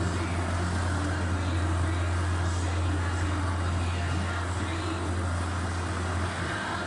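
Motorcycle engines running steadily as riders circle inside a steel-mesh globe of death.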